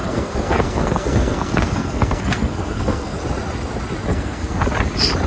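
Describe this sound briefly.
Wind buffeting a camera microphone on a moving motorcycle, a steady rumble and hiss with scattered short knocks, the bike's running heard underneath.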